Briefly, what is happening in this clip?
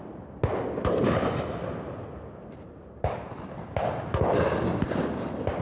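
Shotguns firing through a pheasant drive: about a dozen sharp reports, some single and some in quick pairs, each trailing off into a long echo.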